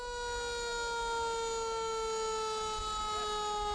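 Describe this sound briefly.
Fire truck siren sounding one long, loud tone that falls slowly in pitch.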